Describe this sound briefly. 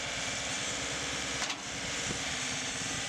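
John Deere 3520 compact tractor's diesel engine running steadily under load while the tractor is stuck in a dirt pile.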